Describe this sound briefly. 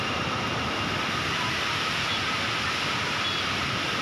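Kynrem Falls, a tall three-tiered waterfall, pouring close by: a loud, steady rush of falling water and spray.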